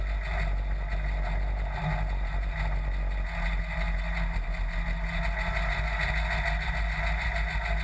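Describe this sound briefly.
Sand rail dune buggy engine idling steadily.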